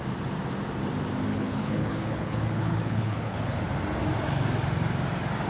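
An engine running steadily under a broad hiss, its low hum shifting in pitch and growing louder around the middle.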